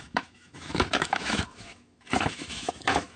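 Blind-bag packaging being handled and torn open: irregular crinkling crackles and sharp snaps with short pauses, as a small folded booklet is pulled out.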